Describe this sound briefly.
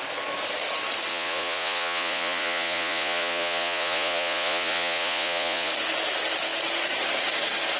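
Model E233-3000 and E257-2000/2500 trains running on model track.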